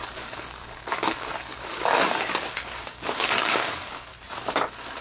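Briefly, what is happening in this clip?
Plastic packing wrap crinkling and rustling in several separate bursts as a wrapped package is pulled open by hand.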